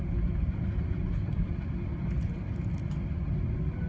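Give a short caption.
Steady low rumble inside the cabin of an Airbus A380 on the ground before takeoff: engine and airframe noise from the airliner.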